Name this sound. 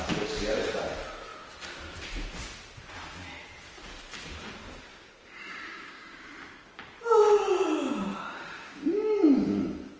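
human groan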